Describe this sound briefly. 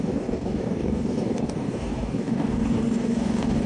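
A small car's engine running at low speed as its tyres roll over a cardboard carton of copy-paper reams.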